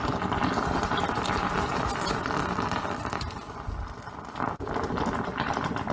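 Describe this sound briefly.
Molten copper poured from a crucible into a green-sand mould, sizzling with many small crackles as the hot metal meets the damp sand.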